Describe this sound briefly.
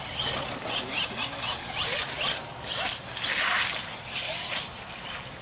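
Radio-controlled monster trucks' electric motors and drivetrains whining in irregular throttle bursts as they churn through mud and water, with a few strong bursts and long stretches of lower running in between.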